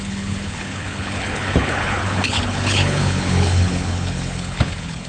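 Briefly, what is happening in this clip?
Nasi goreng sizzling in a large wok while a metal spatula stirs and tosses it.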